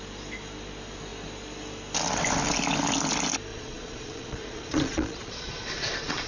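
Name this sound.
water pouring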